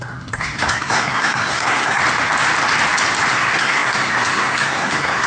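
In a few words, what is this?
crowd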